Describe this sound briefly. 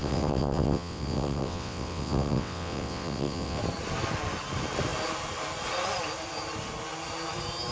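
Quadcopter drone's electric motors and propellers whining in flight, the pitch shifting as it manoeuvres, with irregular low rumbles underneath.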